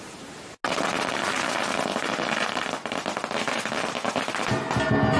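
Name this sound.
firecrackers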